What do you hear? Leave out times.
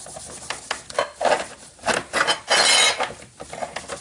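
A cloth rag rubbed briskly back and forth over a small sheet-metal cover plate: a quick run of scrubbing strokes.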